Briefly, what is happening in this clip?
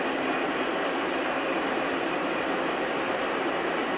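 Miyano ANC-45S CNC lathe running a machining cycle.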